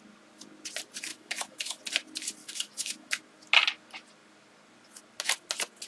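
A tarot deck being shuffled by hand: a run of irregular card clicks and slaps, loudest about three and a half seconds in, with a short pause just before the end, over a faint steady hum.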